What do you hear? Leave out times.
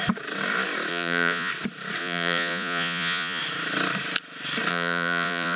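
Husqvarna FX 350 dirt bike's single-cylinder four-stroke engine running and revving up and down as it is ridden over rough off-road ground, with scattered clatter and knocks from the bike and terrain.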